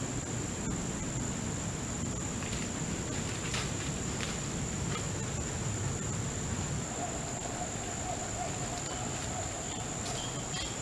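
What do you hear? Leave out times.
Crickets trilling steadily in one high, even tone, with a few faint crackles and snaps of dry leaves scattered through it, footsteps of a deer approaching through the leaf litter.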